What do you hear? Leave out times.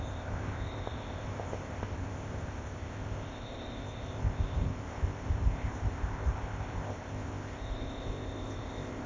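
Insect chirping in runs of short, evenly spaced pulses at one high pitch that stop and start, over a low rumble.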